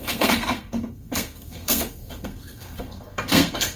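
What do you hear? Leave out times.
Irregular plastic clicks, taps and knocks: a flathead screwdriver prying at the clips of a laser printer's plastic side cover, and the cover being worked loose by hand.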